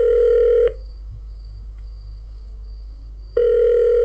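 Telephone ringing tone heard on the line: a steady low tone lasting about a second, a pause of nearly three seconds, then the tone again near the end. This is the call ringing through at the other end before it is answered.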